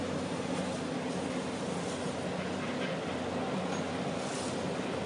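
Earth drill rig's diesel engine running steadily, a constant low drone, with street traffic hiss behind it.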